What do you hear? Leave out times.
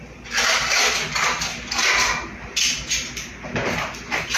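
Irregular knocks, scrapes and rattles of things being handled and moved about at a kitchen cabinet.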